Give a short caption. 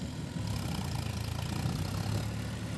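Diesel tractor engine running steadily as a low drone while the tractor tills a muddy field.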